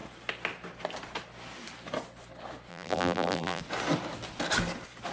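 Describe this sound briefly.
Packaging being handled on a table during an unboxing: irregular rustling and scraping with scattered light knocks and taps.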